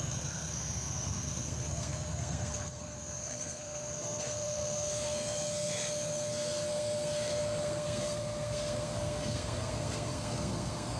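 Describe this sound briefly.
Pakistan Railways GEU-40 diesel locomotive running past at close range.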